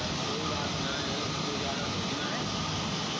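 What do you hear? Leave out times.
Roll-fed printing press for paper-cup blanks running with a steady, dense mechanical noise.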